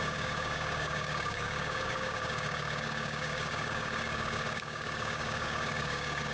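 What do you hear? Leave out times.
Kubota M4900 tractor's four-cylinder diesel engine running steadily.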